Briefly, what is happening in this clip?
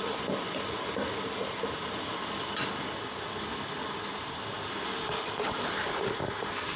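Wooden spoon stirring carp roe in a stainless steel bowl set over a pot of boiling water, with a steady hiss from the steaming water beneath.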